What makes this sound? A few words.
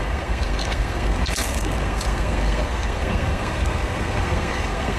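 car tyre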